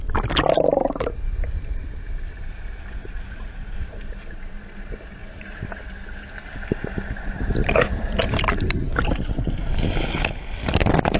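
Water moving around the camera's microphone, with scattered clicks and knocks. Louder bursts come about half a second in and again over the last two seconds, and a faint steady tone runs through the middle.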